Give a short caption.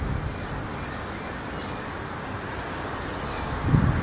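Outdoor ambience: a steady background hiss with small birds chirping in short high bursts several times, and a few brief low thumps.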